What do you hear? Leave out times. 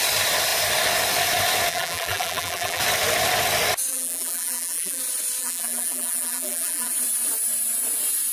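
Power tools grinding a metal sword crossguard.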